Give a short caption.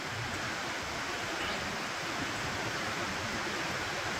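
River water rushing steadily, an even hiss.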